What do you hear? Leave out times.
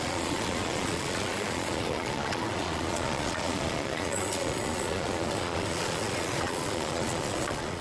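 Vojta SF1500 ice cream cup-filling machine running in production, a steady mechanical hum and hiss.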